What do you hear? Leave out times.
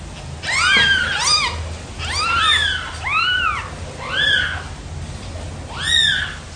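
Newborn kittens mewing.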